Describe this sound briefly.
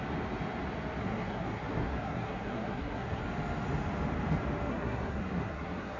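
Odakyu 2000 series electric train running, heard inside a motor car.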